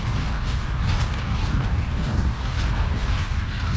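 Wind buffeting the microphone in a steady low rumble, with faint irregular crunching footfalls on the stubble as the horse team and plough move along.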